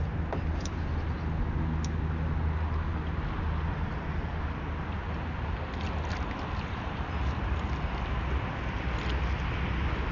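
Steady low hum and water noise around a small fishing boat, with a few light splashes in the second half as a hooked catfish comes up beside the hull.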